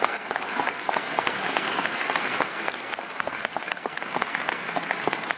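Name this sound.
crowd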